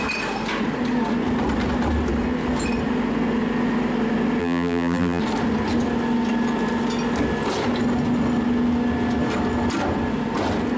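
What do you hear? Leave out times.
Isuzu garbage truck running with a steady hydraulic hum from its New Way Diamondback rear loader, the tone breaking off and resuming several times as valves change.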